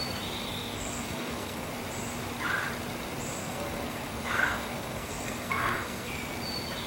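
Outdoor nature ambience with birds calling: four louder short calls spaced a second or two apart, a high thin chirp repeating about once a second, and a few softer high notes, over a steady background hiss.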